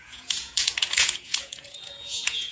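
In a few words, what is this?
candy wrapper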